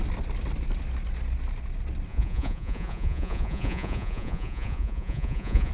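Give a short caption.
Car driving along a forest road: a steady low rumble of engine and road noise, with a few short knocks along the way.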